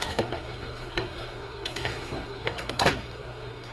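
A utensil stirring thick, creamy bow-tie pasta in a stainless steel saucepan, with irregular scrapes and clicks against the pan. The sharpest knocks come about three seconds in and just before four seconds.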